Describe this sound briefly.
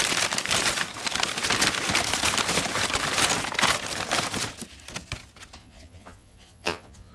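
Crumpled kraft packing paper and plastic parts bags rustling and crinkling as they are handled inside a cardboard box, in several long stretches broken by short pauses.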